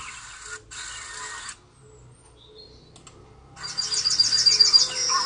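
Bird-like chirps played through a laptop's speakers as a nature-themed channel intro begins. They are faint at first, then stop for about two seconds. Near the end comes a loud, rapid high trill of about ten notes in a second.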